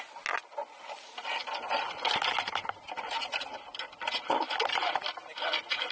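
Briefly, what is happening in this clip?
Spray and chop spattering on a Laser Fun sailing dinghy and its mounted camera as the boat moves fast.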